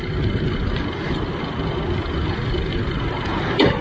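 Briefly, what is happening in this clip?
Bicycle riding along a paved road: a steady low rumble of wind on the microphone and tyres rolling.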